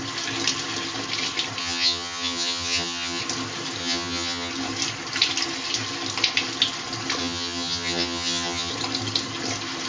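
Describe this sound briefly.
Kitchen tap running into the sink as potatoes are scrubbed under it with a nail brush, with many short splashes over the steady flow.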